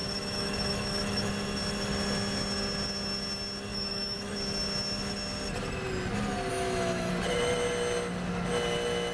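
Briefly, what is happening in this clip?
Porsche 911 GT3 R race car's flat-six engine heard from inside the cockpit at full throttle. It changes up through the gears as speed climbs.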